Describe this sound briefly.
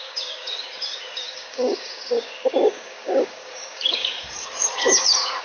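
Wild birds singing and calling: a mix of high chirps, rapid trills and short whistled glides.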